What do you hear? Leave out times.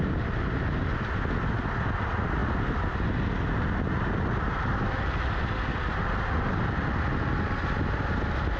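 Steady road and wind noise from an electric scooter riding on asphalt: the tyre rumbling on the road surface and wind buffeting the microphone at wheel height.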